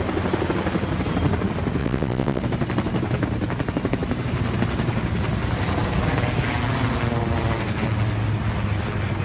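Formation of military helicopters flying a low pass: the steady, rapid chop of many rotor blades over a continuous engine drone.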